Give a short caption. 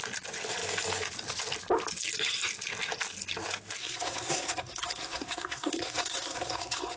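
Close-miked wet chewing and mouth sounds of a person eating tuna kimchi stew and pan-fried sausage and crab-stick pancakes, a rapid run of small smacks and squishes.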